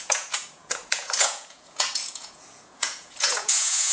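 Sharp, uneven metal clicks of a hand ratchet and tools working the valve cover nuts, then about three and a half seconds in a cordless electric ratchet starts running with a steady high whir, spinning a nut down.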